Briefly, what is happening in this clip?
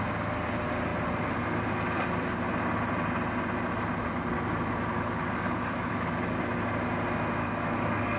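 Clayson M103 combine harvester running steadily while threshing wheat: its engine and threshing machinery make an even hum with several held whining tones.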